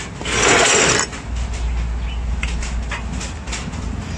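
Wooden tool drawer pulled open with a scraping slide about half a second in, lasting under a second, followed by faint clicks of tools being handled.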